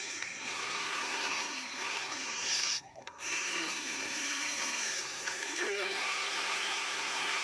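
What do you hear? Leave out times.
Electric motors of a Huina radio-controlled toy excavator whining steadily as the boom and bucket move. The pitch repeatedly sags and slides back up as the motors load up and stop.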